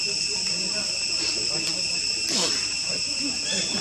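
A steady chorus of insects, several high shrill tones held without a break, with a faint murmur of distant voices beneath and one brief falling sound about two and a half seconds in.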